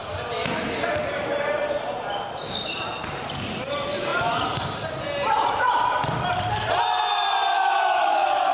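Volleyball rally in a sports hall: knocks of the ball being played, with players shouting. About six and a half seconds in, a loud burst of sustained shouting and cheering from several players as the point is won.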